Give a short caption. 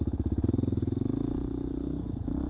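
Dirt bike engine running as the bike is ridden along a rough grassy trail.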